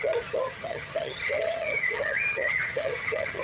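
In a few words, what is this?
animal calls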